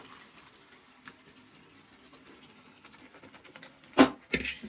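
Boiled kidney beans in their cooking liquid being poured from a pressure cooker into a pan of cooked masala, a soft wet rush that fades to a low simmer. About four seconds in come a sharp knock against the pan, the loudest sound here, then two or three lighter knocks.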